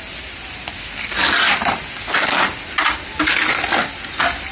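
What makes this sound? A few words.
plastering trowel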